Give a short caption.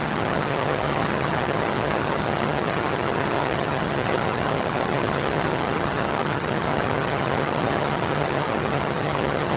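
Water rushing steadily over a small waterfall.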